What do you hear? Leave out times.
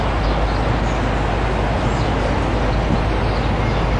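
Steady outdoor rural background hiss with a few faint high chirps.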